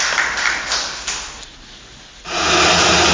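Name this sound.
applause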